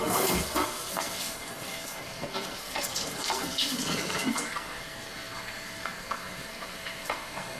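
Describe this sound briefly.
Water from the final rinse pouring and splashing out of a shofar into a stainless steel kitchen sink.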